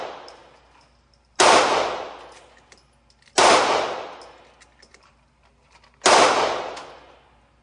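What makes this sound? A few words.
gunshot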